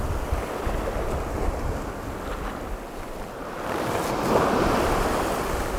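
Sea surf washing over a rocky shore, with some wind on the microphone; a wave surges in and washes louder about two-thirds of the way through.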